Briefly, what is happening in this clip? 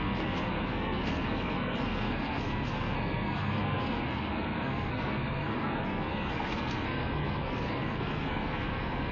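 Tri-axle double-decker bus's diesel engine idling steadily, with an even low hum that holds throughout.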